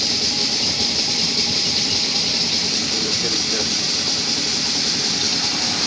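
Engine-oil flushing machine running with a steady mechanical hum and whir while it pumps cleaning solution through the engine and its filter bowl.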